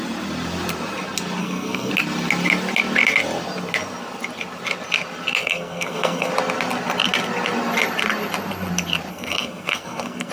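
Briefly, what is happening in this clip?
Dry grey clay being crunched and chewed in the mouth, close to the microphone. The sharp crunches come in bursts, with quieter chewing between them, over a faint steady low hum.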